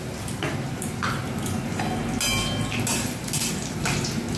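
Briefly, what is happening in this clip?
Cumin, bay leaves, green chillies and asafoetida sizzling steadily in hot oil in a metal kadai.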